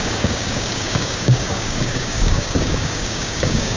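Water splashing steadily in a live-bait well, a rain-like patter, with a few dull knocks, the loudest about one and a half seconds in.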